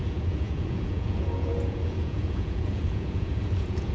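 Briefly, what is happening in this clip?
Work train of ballast hopper cars rolling slowly past on a 10-mile-per-hour test run, a steady low rumble.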